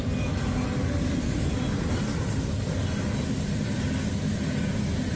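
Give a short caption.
Freight cars of a Union Pacific manifest train rolling through a grade crossing: a loud, steady rumble of steel wheels on the rails.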